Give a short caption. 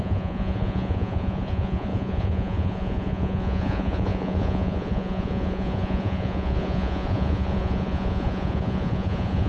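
Steady, low heavy-engine rumble.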